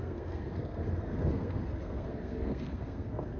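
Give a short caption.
Wind buffeting the microphone outdoors: a steady low rumble, with a few faint clicks.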